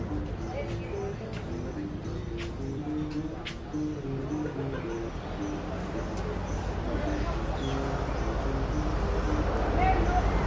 Nimbin is a small village on the east coast of Australia that is famous for its alternative hippy lifestyle and Mardigrass Festival. In this clip a singer sings out of tune with a guitar that is equally out of tune. Nevertheless his enthusiasm and style says a lot about the town.
Nimbin NSW, Australia, 31 May 2011